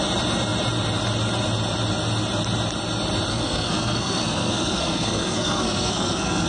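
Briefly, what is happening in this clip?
Boeing 757's Rolls-Royce RB211 jet engines at taxi thrust, heard from inside the passenger cabin as a steady rumble with a low hum.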